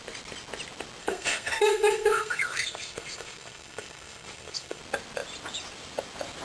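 A man's suppressed, breathless laughter: a short burst of laughing about two seconds in, then thin, squeaky, wheezing sounds and scattered faint clicks as he struggles to stop.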